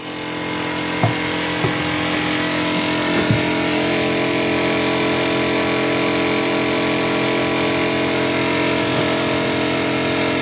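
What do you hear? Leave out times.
A power tool's motor starts up and runs at a steady hum.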